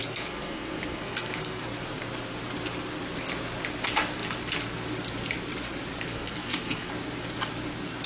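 Steady hiss with a low hum, broken by many scattered small clicks and crackles, one of them louder about four seconds in.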